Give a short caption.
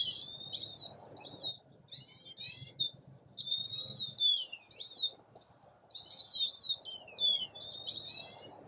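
Small songbirds chirping continuously.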